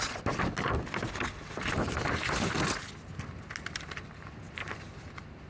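Sheets of paper rustling and crackling close to a microphone as the pages of a printed speech are shuffled, loudest for about three seconds, then a few lighter rustles.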